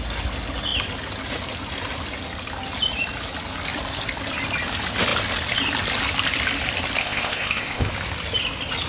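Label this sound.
stream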